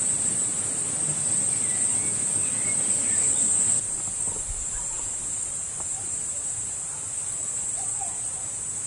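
Steady high-pitched chorus of stridulating insects in summer vegetation. It drops a little about three and a half seconds in, and a louder rushing noise joins near the end.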